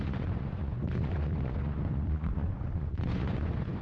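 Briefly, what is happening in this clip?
Anti-aircraft artillery firing in a heavy barrage.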